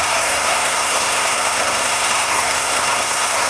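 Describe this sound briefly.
16mm film projector running, a steady, unchanging mechanical whir and hiss with a few faint steady tones in it.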